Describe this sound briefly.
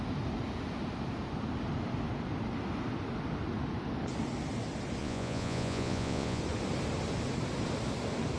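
Steady, loud rush of turbulent water churning out below a dam barrage, mixed with wind buffeting the microphone.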